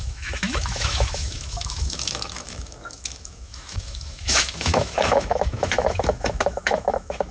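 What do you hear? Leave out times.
Water dripping and trickling from the wet cartridge filter of a Kärcher wet-and-dry vacuum into its tank of drawn-up well water as the vacuum head is lifted off. Scattered knocks and clicks come from handling the plastic head and tank.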